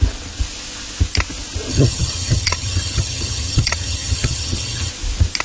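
Computer mouse clicking: five sharp clicks spaced a second or more apart, with soft low thumps between them over a faint steady hum.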